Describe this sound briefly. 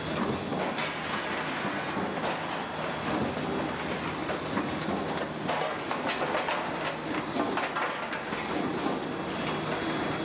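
Waterbury 450 four-station progressive die hot former running: continuous dense mechanical clatter with rapid, repeated metallic knocks as hot round bar is cut off, forged into hex nuts and pierced.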